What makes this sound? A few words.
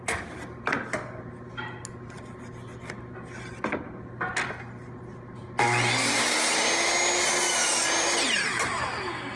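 miter saw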